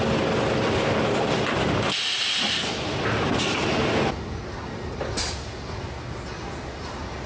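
Automated can palletizing machinery with a pneumatic gripper head running with a steady mechanical din, then short sharp hisses of compressed air and a few clicks as the gripper handles a layer of empty tinplate cans. The running noise drops off suddenly about one and a half seconds in, and a second brief hiss comes a little past the middle.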